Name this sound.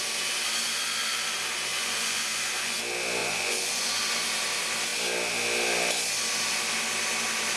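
belt grinder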